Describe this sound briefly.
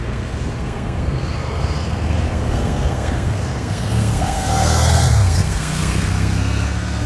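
Road traffic passing close by.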